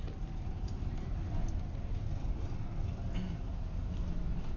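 Double-decker bus on the move, heard from inside the upper deck: a steady low engine and road rumble, with a few light clicks and rattles.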